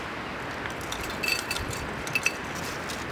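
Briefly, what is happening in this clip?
A few light glass clinks with faint ringing, from a glass jar and its lid being handled while dried petals are shaken into a glass teapot, over a steady background hiss.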